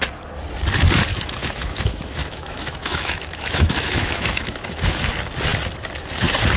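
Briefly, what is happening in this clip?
Hand rummaging through a cardboard box of carded fashion jewelry: cardboard display cards and plastic bags crinkling and rustling, with small clicks and knocks.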